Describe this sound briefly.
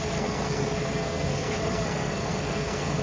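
Mercedes-Benz O345K articulated bus's OM447hLA straight-six diesel running steadily through a burst exhaust.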